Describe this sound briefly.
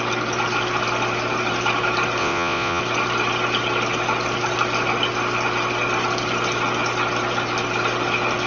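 Aquarium filtration running steadily: water trickling and splashing continuously over a constant low pump hum.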